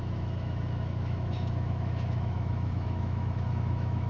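2007 Ford Fiesta engine idling steadily, a low even hum. The fuel-pump wire that an anti-theft blocker had been cutting has been rejoined, so the engine keeps running instead of stalling.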